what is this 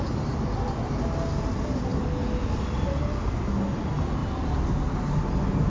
Soundscapes > Urban
Soundwalk from Parque Juárez to Parque Los Pajaritos (Villahermosa, Tabasco) / Caminata Sonora del Parque Juárez al Parque Los Pajaritos (Villahermosa, Tabasco)
It captures the urban soundscape between two parks in Villahermosa, Tabasco (Mexico): from the central and busy Parque Juárez to Parque Los Pajaritos. The recording features street ambience, traffic, voices, birds, and the transition from a noisy urban area to a quieter, green space. Captura el paisaje sonoro urbano entre dos parques de Villahermosa, Tabasco: del concurrido Parque Juárez al Parque Los Pajaritos. Se escuchan sonidos de la calle, tráfico, voces, aves y una transición sonora entre lo urbano y lo natural.
ambient, archivosonoro, binaural, birds, city, environment, field-recording, latinamerica, Mexico, nature, recording, sounds, soundscape, soundwalk, street, students, Tabasco, traffic, urban, urbanenvironment, urbanexploration, villahermosa